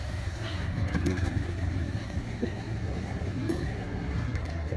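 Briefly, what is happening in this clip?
Tank cars of a freight acid train rolling past: a steady rumble of steel wheels on rail with a few sharp clicks.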